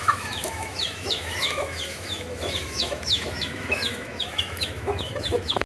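Flock of chickens clucking at feeding time, with many quick, high, falling peeps throughout. The sound cuts out for an instant near the end.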